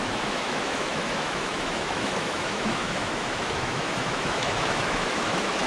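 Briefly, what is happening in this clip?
River water rushing over rocks in shallow rapids.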